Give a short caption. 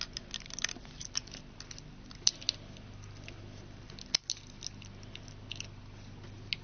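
Stainless steel diver's watch bracelet and fold-over clasp clicking and clinking as the watch is handled and the bracelet flexed, with irregular light metallic ticks throughout over a steady low hum.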